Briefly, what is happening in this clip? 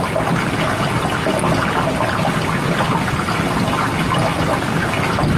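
A cat feeding with its head in a bowl: a steady, irregular run of small wet mouth clicks over a faint outdoor hiss.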